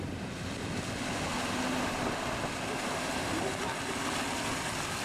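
Off-road 4x4 engine running under a steady rush of water as the vehicle fords a fast-flowing river.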